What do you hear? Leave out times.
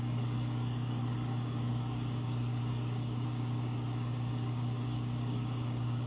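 A steady low machine hum with a faint hiss over it, unchanging and without clicks or other events.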